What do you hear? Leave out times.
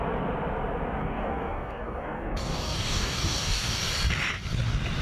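Steady roar of jet transport aircraft engines and rushing wind.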